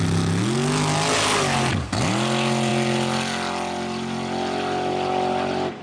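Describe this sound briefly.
Drag cars at a street race: loud engines held at the line.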